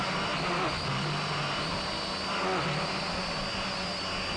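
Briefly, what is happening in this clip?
Syma X5SC-1 quadcopter's four small electric motors and propellers whining steadily, heard up close through the drone's own camera microphone.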